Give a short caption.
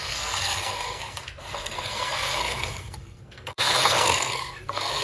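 Toy remote-control car's small electric motor and gears whirring as it drives over a hard stone floor, its wheels scraping.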